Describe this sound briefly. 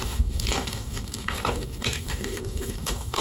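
Hands crumbling and crushing blocks of gym chalk over a bowl of loose powder: dry, powdery crunching and crumbling, broken by sharp snaps at irregular intervals as pieces of block break apart.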